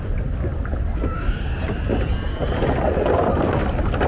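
Onewheel electric board rolling over wooden boardwalk planks: a steady low rumble with wind on the microphone and a faint high whine in the middle, then a short clatter of knocks about three and a half seconds in.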